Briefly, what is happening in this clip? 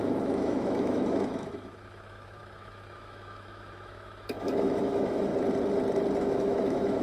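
Twin-tub washing machine wash motor humming as it drives the pulsator through a rubber belt.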